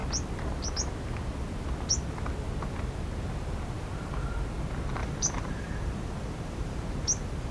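Sunbird giving short, high, thin chirps that flick upward in pitch, faint and well spaced: three in the first second or so, one about two seconds in, one past halfway and one near the end.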